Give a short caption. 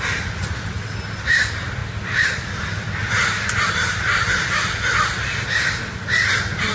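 Crows cawing over and over.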